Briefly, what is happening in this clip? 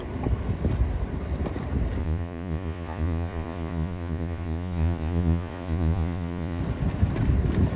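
Gusty wind buffeting the microphone over the low rumble of a motor yacht cruising past and the wash of its wake.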